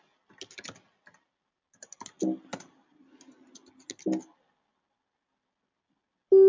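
Typing on a computer keyboard: short runs of key clicks with pauses between, as shell commands are entered. About six and a half seconds in, a short, loud steady tone.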